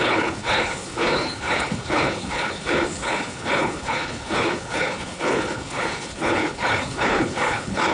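A dog panting quickly and evenly, about two to three breaths a second.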